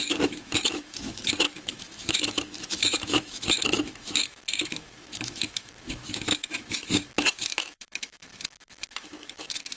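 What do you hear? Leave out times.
Small metal parts clinking and scraping in irregular taps: brass nuts and washers being worked off the water heater element's threaded terminal studs and set down, with a socket wrench.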